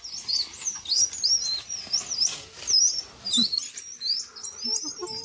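A troop of squirrel monkeys chirping and twittering as they squabble: many quick, high-pitched squeaks that glide up and down and overlap, with a lower falling call near the end.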